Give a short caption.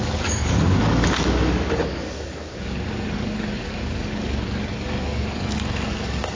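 Forklift engine running as its tyre rolls slowly over plastic toys and soft objects, with several sharp cracks of plastic breaking under the wheel.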